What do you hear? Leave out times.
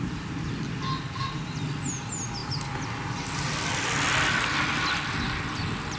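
Outdoor ambience: wind rumbling on the microphone, with small birds chirping now and then.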